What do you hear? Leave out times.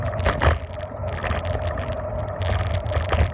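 Wind buffeting the microphone of a camera on a moving bicycle, over a steady rumble of tyres on the road surface, with the odd short knock or rattle as the bike goes over bumps.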